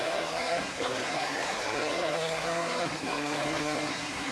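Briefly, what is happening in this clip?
BMW S1000RR's 999 cc inline-four engine heard from the saddle.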